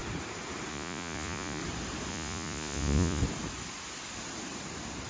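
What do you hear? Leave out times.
Hurricane wind and rain, a steady rushing noise with wind buffeting the microphone.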